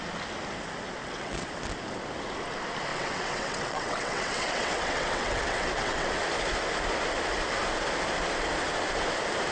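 Steady rushing of shallow river water flowing in a concrete channel. It gets louder and brighter about four and a half seconds in.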